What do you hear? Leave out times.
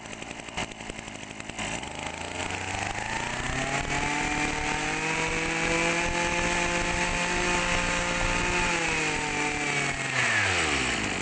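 Maruyama BIG M 23 cc two-stroke brush-cutter engine, freshly started, idling.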